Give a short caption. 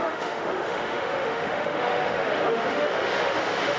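Classic racing motorcycles passing one after another, with engine noise from the circuit in between. Each pass swells up loudly and fades away.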